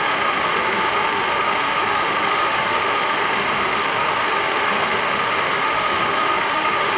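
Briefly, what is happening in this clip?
Film projector running: a steady mechanical whirr that stays the same, with no other sound over it.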